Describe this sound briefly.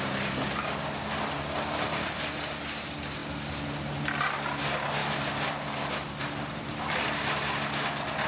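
Wood chipper engine running steadily, with repeated bursts of rough, crunching noise as gum tree branches are fed through and chipped.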